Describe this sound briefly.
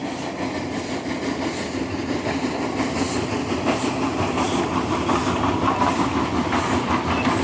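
A train running along rails.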